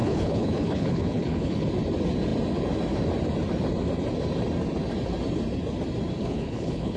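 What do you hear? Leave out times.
Freight train cars (autoracks, gondolas and covered hoppers) rolling past: a steady rumble of steel wheels on the rails with clickety-clack, swelling and easing as the cars go by.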